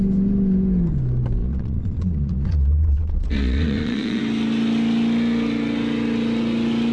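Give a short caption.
Lifted Ford F-350 pickup's engine revving under load while its duct-tape-wrapped tires spin in soft mud, the truck stuck. The revs climb and hold.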